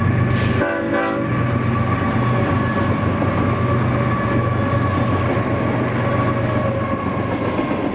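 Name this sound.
freight train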